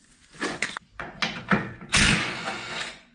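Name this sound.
impact gun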